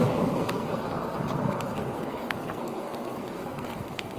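Rushing noise of riding a bicycle along an asphalt road, wind over the microphone and tyres on the pavement, loudest at the start and easing off over the first second or two. Scattered small clicks and rattles run through it.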